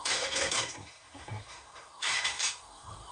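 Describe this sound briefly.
Ceramic plates and kitchenware clattering and clinking as they are lifted out of a dish drainer, in several sharp bursts after a few dull knocks.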